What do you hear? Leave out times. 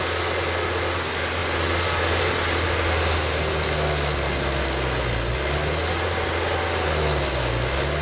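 Highway HHF truck-mounted pressure digger drilling: its engine runs steadily under load. A higher tone swings down and back up in pitch several times as the drill works.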